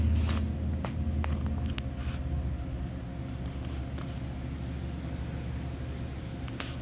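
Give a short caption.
Blower fan of an air purifier demo unit running steadily with a hum.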